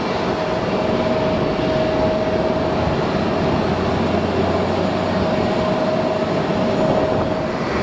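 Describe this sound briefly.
Jet airliner engines running at taxi power across an airfield: a steady rush with faint whining tones that shift from time to time.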